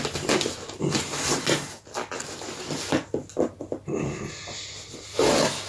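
Cardboard parcel being handled and picked at to get it open: scattered rustles, scrapes and sharp knocks of cardboard, with a denser stretch of scraping near the end.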